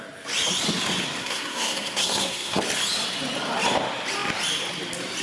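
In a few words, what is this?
RC truck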